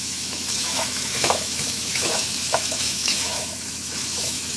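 Beef strips, onion and freshly added potato wedges sizzling in a pot as a wooden spoon stirs them. A steady hiss, with scattered short knocks and scrapes of the spoon and potatoes against the pot.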